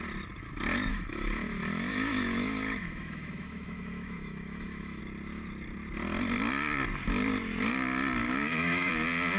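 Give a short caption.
Motocross bike engine revving up and down over and over as it is ridden hard on a dirt track, heard from a camera mounted on the bike.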